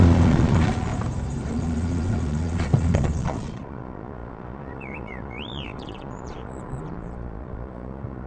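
A car drives past: engine and tyre noise is loudest at the start, fades, and cuts off about four seconds in. After that, small birds chirp a few times.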